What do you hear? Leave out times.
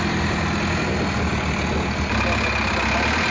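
Diesel engine of an Avia trial truck running at low revs as the truck crawls slowly over rough ground.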